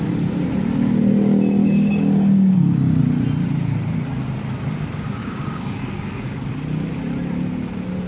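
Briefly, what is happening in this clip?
Trucks passing one after another in traffic, their engines running in a steady low drone.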